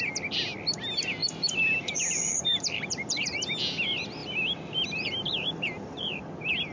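Birds chirping and singing: many quick, high chirps and short trills one after another, busiest in the first half and thinning out toward the end.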